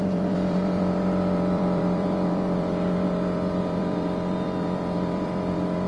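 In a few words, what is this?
air compressor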